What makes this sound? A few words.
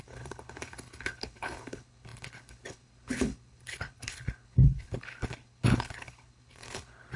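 card pack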